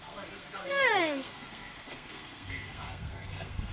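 A voice calls out in one long falling tone about a second in. A little past halfway a steady low vehicle engine hum sets in.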